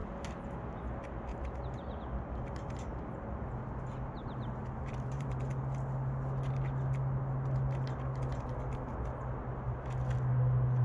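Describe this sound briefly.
Blue jay pecking and picking at peanuts in a feeder dish: scattered sharp taps and clicks.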